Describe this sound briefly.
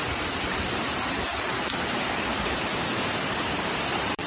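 Curug Lawe, a tall waterfall, falling onto rocks: a loud, steady, dense rush of water.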